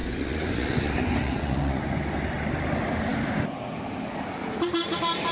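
Mercedes-Benz Citaro city bus passing close by, its engine and tyre noise making a dense low rumble. About four and a half seconds in, a steady horn note sounds and holds.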